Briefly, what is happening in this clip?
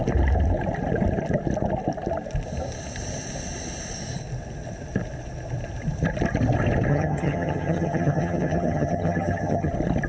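Scuba diver's regulator breathing heard underwater.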